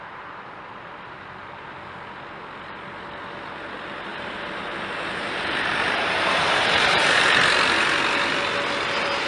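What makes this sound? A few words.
jet aircraft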